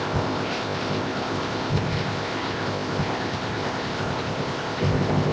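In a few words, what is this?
rain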